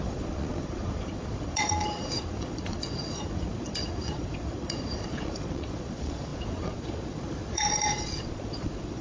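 A metal spoon clinking against a bowl of ramen: a sharp ringing clink about two seconds in, lighter taps about once a second after it, and a quick double clink near the end.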